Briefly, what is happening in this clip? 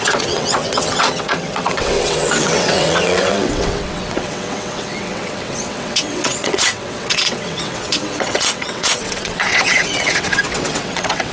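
Corded electric jigsaw cutting round holes through pallet-wood boards.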